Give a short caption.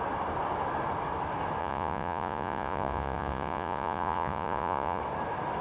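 Steady running noise of a moving train: an even hiss with no distinct events.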